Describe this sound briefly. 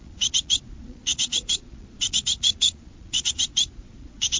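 Great tit nestlings calling almost nonstop inside a wooden nest box.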